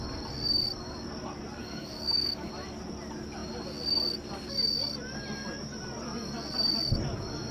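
Insects chirping in short high phrases about every second and a half, over the echoing rumble of a firework burst fading away at the start. Near the end a single dull firework thump.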